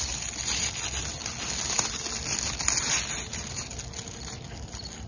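Soft rustling and crinkling of a mesh organza bag being handled and drawn closed over a flower head, with a few faint clicks.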